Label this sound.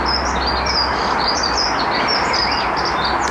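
bird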